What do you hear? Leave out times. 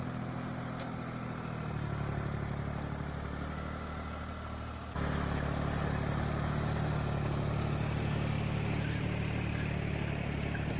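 Farmtrac 60 T20 tractor's diesel engine running steadily, its pitch shifting slightly now and then.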